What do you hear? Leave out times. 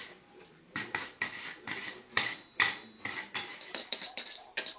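Blacksmith's hand hammer striking hot steel on an anvil, each blow ringing. After a spell of lighter, scattered knocks.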